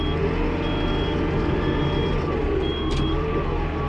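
Yanmar YT347 tractor shuttled into reverse, heard from inside its cab. Its reverse alarm beeps about once a second, four times, over the steady running of the diesel engine. There is one sharp click a little after three seconds in.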